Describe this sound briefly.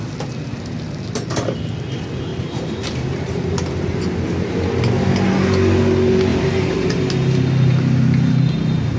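Battered bananas deep-frying in woks of hot oil: a steady sizzle with many small crackles and pops.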